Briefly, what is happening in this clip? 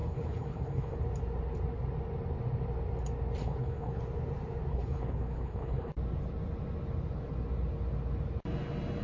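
Steady low hum inside the passenger cabin of a 253-series electric train standing at the platform.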